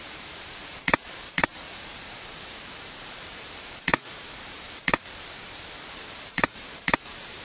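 Seven sharp computer mouse button clicks, each a loud click with a softer one right after it; two of them come as pairs about half a second apart. Faint steady hiss underneath.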